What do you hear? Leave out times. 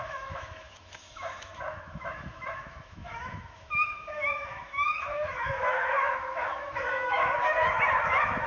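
A pack of Penn-Marydel foxhounds baying on a line, the sign that they are running a fox's scent.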